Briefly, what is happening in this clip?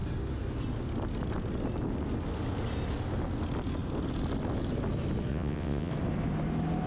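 Motorcycle engine running at road speed under loud, steady wind rush, its pitch rising a few times.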